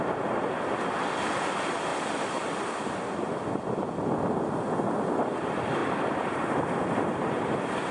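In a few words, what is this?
ocean waves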